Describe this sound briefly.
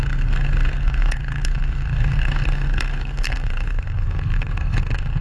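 Motorcycle ridden slowly along a loose stone track, its engine running steadily under a heavy low rumble, with a few sharp ticks along the way.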